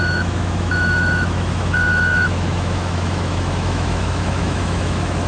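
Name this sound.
front-end loader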